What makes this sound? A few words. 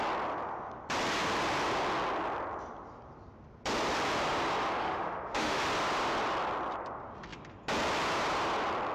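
gunshot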